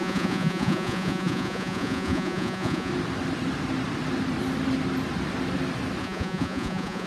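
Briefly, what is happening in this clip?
Taiwan Railways passenger coaches rolling slowly past along an underground station platform.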